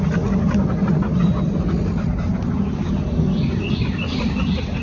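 Bully-breed dogs panting steadily in the heat, with a few faint bird calls partway through.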